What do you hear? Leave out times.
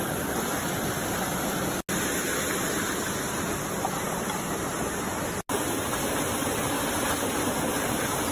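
Steady rushing noise of flowing water, as from a stream or small waterfall.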